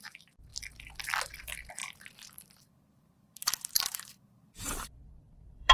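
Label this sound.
crushing makeup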